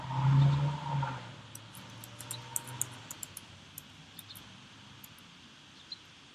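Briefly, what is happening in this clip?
Computer keyboard keys clicking in a quick run as a word of code is typed, with a few single clicks later.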